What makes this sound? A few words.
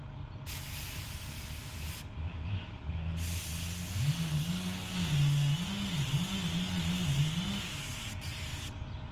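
spray gun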